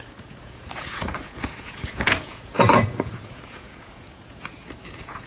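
Paper rustling as the pages of a paperback book are turned by hand, with one brief, louder rustle about halfway through.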